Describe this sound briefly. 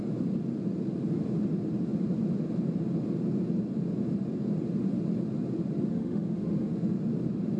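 Steady cabin noise of a jet airliner climbing after takeoff, heard from inside the cabin: a constant low drone of engines and airflow that does not change.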